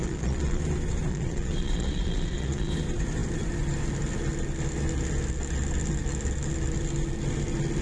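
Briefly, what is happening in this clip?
Car cabin noise while driving: a steady low drone of the engine and of tyres on the road.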